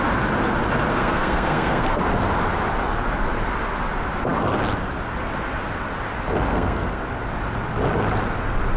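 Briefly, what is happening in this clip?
Road traffic on a busy city street: a steady rush of passing cars.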